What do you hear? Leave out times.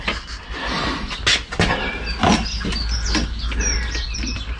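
Metal parts of a car's suspension strut top mount and its steel mounting plate being handled, giving scattered clicks and knocks.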